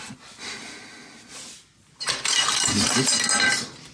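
Clatter of small hard objects being knocked over: a dense run of clinks and rattles lasting about a second and a half, starting a little over two seconds in.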